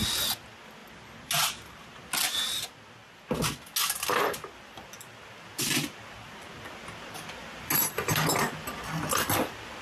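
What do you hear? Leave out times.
Metal tools and small-engine parts clinking and clanking as they are handled and set down.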